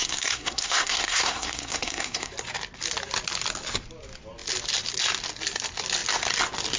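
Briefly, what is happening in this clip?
Foil baseball-card packs being torn open by hand, with the wrappers crinkling in irregular bursts.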